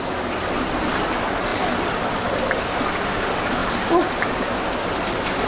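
Steady rushing of a fast-flowing river, the Aare, its current running past the bank.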